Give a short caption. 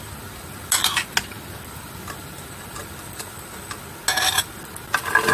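A few sparse clicks and taps of a metal spoon against a small metal bowl and a non-stick frying pan as butter is scooped into the pan.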